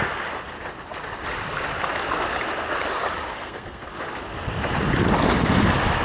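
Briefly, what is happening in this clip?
Water sloshing and splashing around a stand-up paddleboard as it is paddled, with wind on the microphone.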